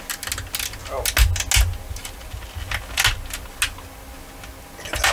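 Clear plastic bait bag crinkling and crackling as a soft plastic craw bait is worked out of it by hand, in a few sharp crackles with the loudest near the end.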